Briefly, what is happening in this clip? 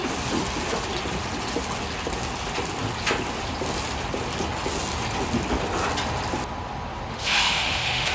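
Hot oil sizzling and bubbling steadily in an iron wok as green peas are oil-blanched, with a few sharp clinks of a metal ladle against the wok.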